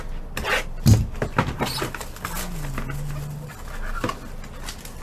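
Trading cards and packs being handled on a table by gloved hands: a series of light rustles and taps, with one sharper knock about a second in.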